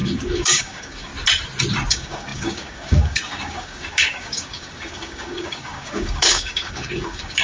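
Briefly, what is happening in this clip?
Close-miked eating sounds: wet lip smacks, mouth clicks and chewing from eating cocoyam fufu with slimy ogbono soup by hand.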